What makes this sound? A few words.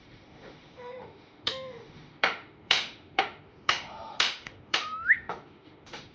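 spoon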